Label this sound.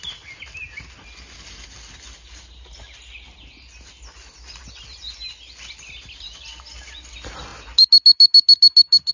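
dog whistle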